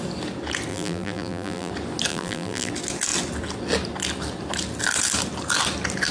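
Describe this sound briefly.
Chewing of crispy fried chicken wings close to the microphone: scattered wet mouth clicks and small bites.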